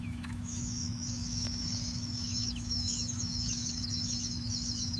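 Bluebird nestlings begging inside a wooden nest box as a parent arrives at the entrance with food: a dense, high-pitched chatter of many overlapping calls that starts under a second in. A steady low hum runs underneath.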